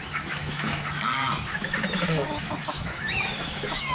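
A flock of backyard chickens and geese calling while they feed: soft chicken clucks and small chirps, with one goose honk about a second in.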